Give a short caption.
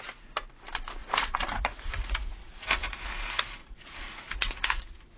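Plastic food packaging being handled.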